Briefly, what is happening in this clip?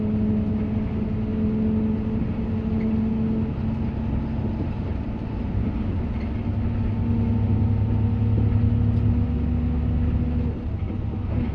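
Hino RN8 bus's diesel engine running steadily under way, heard from inside the passenger cabin. Its drone shifts slightly in pitch a few times as the speed changes, over a constant low rumble.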